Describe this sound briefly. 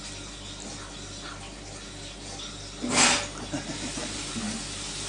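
A man drinking beer from a glass.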